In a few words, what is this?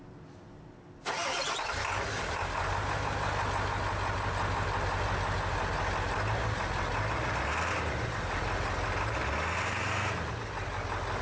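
truck engine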